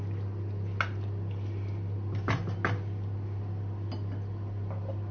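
Wooden spoon knocking and clinking against a stone-coated pan while vegetables are stirred: one knock about a second in and a quick cluster of clinks around two and a half seconds in. A steady low hum runs underneath.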